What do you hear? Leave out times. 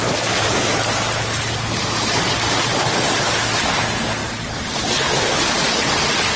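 Small waves washing onto a pebbly beach.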